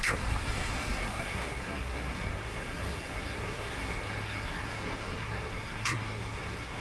Vokzalnaya sq., Novgorod - voczalnayasq
Recorded near the entrance of Novgorod-Na-Volhove train station on Zoom H5.
Squeaky birds, road traffic, waterfall from a roof.
Novgorodskaya oblast', Russia, 24 January 2017, ~12:00